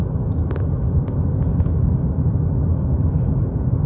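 Steady low rumble of tyre and road noise inside the cabin of a Ford Maverick Hybrid cruising at about 45 mph. The truck is coasting while its battery charges.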